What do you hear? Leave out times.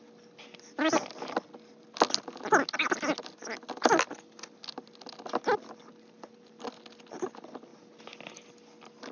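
Loose metal hardware, bolts, washers and nuts, clinking and jingling in the hands, with irregular clicks, knocks and rustling as cart parts and a wheel are handled and fitted onto an axle.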